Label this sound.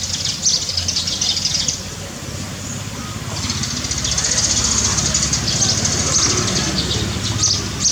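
bird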